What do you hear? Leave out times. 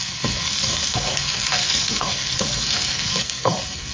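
Diced onion and carrot sizzling in hot oil in a nonstick wok while a wooden spatula stirs them, knocking against the pan over and over.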